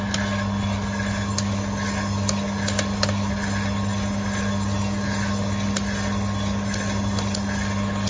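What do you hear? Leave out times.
Electric drum sample coffee roaster running with a steady motor-and-fan hum, the beans tumbling in the rotating drum with a rhythmic swish, and a few scattered sharp clicks. The beans are in their development time after first crack.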